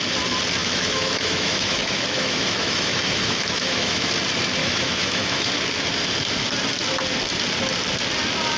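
Rain pelting the car's windshield and roof, heard from inside the cabin: a steady hiss with many sharp individual drop hits.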